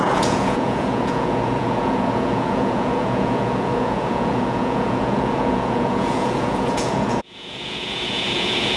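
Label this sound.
table saw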